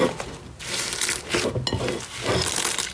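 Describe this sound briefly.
Hands pressing, poking and squeezing slime, with dense crackling and popping.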